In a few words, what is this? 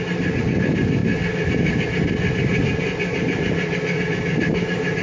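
model locomotive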